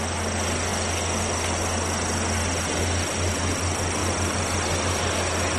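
Steady low machine hum under an even rushing hiss, with a constant high insect trill above; a little past halfway the hum begins to pulse several times a second.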